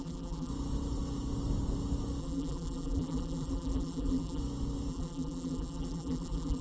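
A motorboat's engine runs at a steady speed, a constant low drone with the wash of the wake beneath it, cutting off abruptly just before the end.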